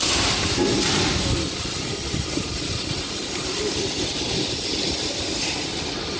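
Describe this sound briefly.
Construction-site hammering.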